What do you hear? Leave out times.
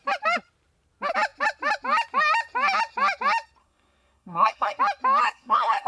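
Goose call blown in fast runs of honks and clucks. Each note breaks sharply upward in pitch.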